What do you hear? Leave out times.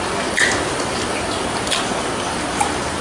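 Eating by hand: scattered sharp clicks and soft wet smacks as fingers mix rice on a metal plate and the mouth chews.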